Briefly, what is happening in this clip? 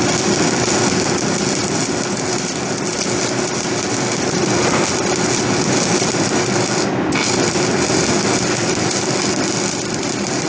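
Shielded metal arc (stick) welding arc from a 7018 electrode running a stringer bead on scrap steel: a steady, dense crackling hiss.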